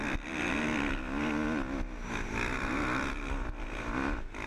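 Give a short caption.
Motocross bike engine launching at full throttle.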